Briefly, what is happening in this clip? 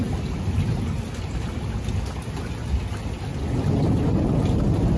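Steady rain on surfaces with rolling thunder.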